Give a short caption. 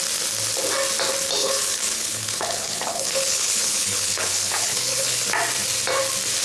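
Diced mushrooms and vegetables sizzling in oil in a wok over high heat, stirred with a wooden spoon that scrapes and taps against the pan.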